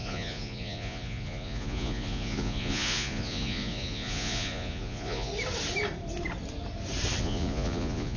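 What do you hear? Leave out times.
Rose-ringed parakeets feeding and flying about a feeder.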